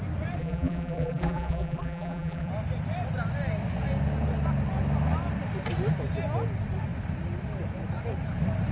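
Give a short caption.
Off-road vehicle engines revving up and down in deep mud, several times over a steady idle, with voices in the background.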